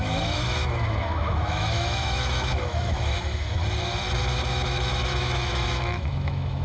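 Drift car engine running at high revs, rising and falling in pitch through a tandem drift, over the hiss of sliding, squealing tyres. The tyre noise cuts off suddenly about six seconds in as the car stops sliding.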